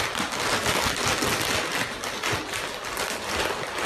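Plastic packaging crinkling and rustling continuously as it is handled.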